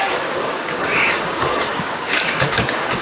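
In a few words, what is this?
keyboard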